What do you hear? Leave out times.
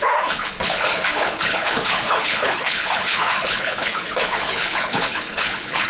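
Water splashing in a kitchen sink as a baby slaps at the bath water, a rapid run of short splashes.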